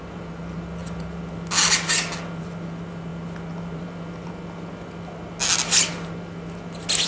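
Plastic screw caps being twisted onto 50 ml plastic centrifuge tubes: three short raspy scrapes of plastic thread on thread, about one and a half seconds in, about five and a half seconds in and again a second and a half later, over a steady low hum.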